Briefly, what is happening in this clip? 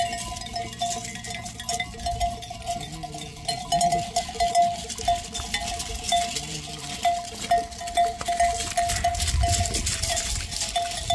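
A sheep's neck bell clanking irregularly as the sheep grazes and walks, ringing on one steady note, with scattered clicks.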